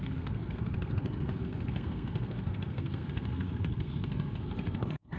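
Wind buffeting the microphone: a steady, uneven low rumble. It cuts out abruptly for a split second near the end.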